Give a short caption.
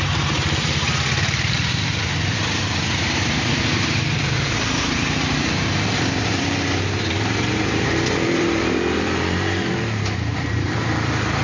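Bajaj three-wheeler's engine running steadily while driving, heard from the driver's seat.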